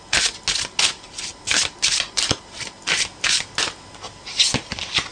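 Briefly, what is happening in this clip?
A deck of tarot cards being shuffled by hand.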